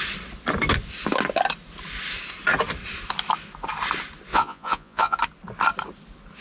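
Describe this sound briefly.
Long chopsticks beating raw eggs in a plastic bowl.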